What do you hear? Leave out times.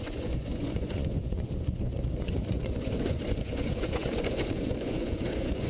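Mountain bike descending fast on a rough dirt trail.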